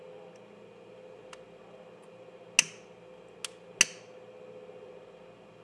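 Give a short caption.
Five short, sharp clicks and taps as the paracord and a disposable lighter are handled.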